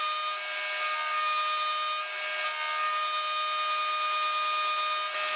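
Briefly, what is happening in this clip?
A few faint taps from hand work.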